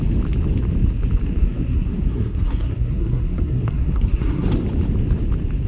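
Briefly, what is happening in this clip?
Mountain bike running fast down a dirt and rock trail, heard through a helmet-mounted camera: a steady rumble of wind on the microphone and tyres on dirt, with knocks and rattles from the bike over rocks.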